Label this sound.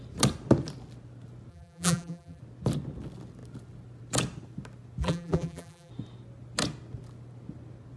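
slime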